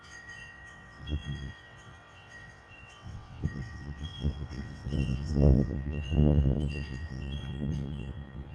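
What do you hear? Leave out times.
Wind chimes ringing, several different tones struck one after another and lingering.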